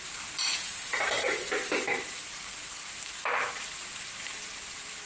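Sliced onions, carrots and spices sizzling steadily in a wok on a gas stove, with a few sharp clicks and knocks, the loudest near three and a half seconds in.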